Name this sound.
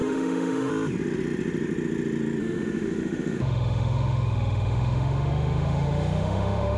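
motorcycle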